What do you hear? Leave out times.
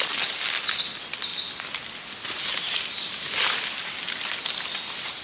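Footsteps crunching and crackling through dry leaf litter and bamboo undergrowth.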